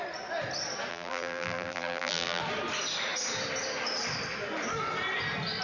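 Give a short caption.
A basketball dribbled and bouncing on a hardwood gym floor during play, with indistinct voices of people in the gym throughout, all echoing in a large hall.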